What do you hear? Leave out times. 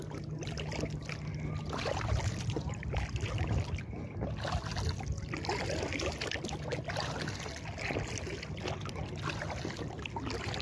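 Lake water splashing and trickling around an inflatable kayak as it is paddled.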